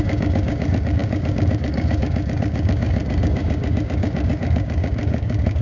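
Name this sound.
motorcycle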